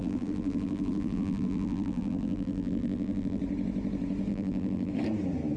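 Yamaha R1's inline-four engine idling steadily, with one quick blip of the throttle about four and a half seconds in before it settles back to idle.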